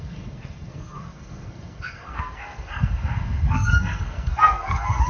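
Dogs yelping and barking in a string of short, high-pitched calls, starting about one and a half seconds in.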